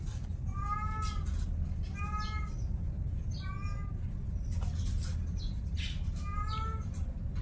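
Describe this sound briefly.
Kitten mewing repeatedly.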